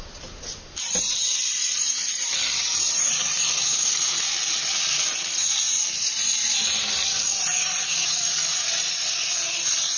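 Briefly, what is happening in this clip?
Small plastic capsule toy trains and track pieces handled, clicking and rattling against each other.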